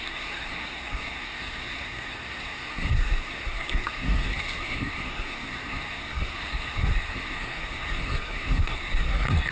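River water sloshing and lapping against a half-submerged camera at the surface, with irregular low, muffled thumps of water on the housing starting about two and a half seconds in.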